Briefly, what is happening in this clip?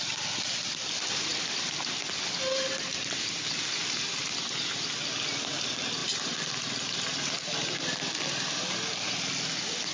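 Rain pattering and dripping on forest leaves: a steady hiss with many scattered sharp drops.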